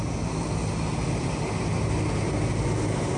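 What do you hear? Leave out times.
KTMB passenger train coaches rolling past close by.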